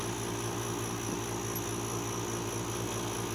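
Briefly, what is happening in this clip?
Steady mechanical hum with several low tones and a faint high whine, unchanging throughout.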